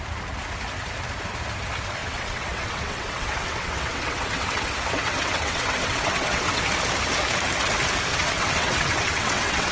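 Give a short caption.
Stone fountain, water spouting from carved mask mouths and splashing into its basin.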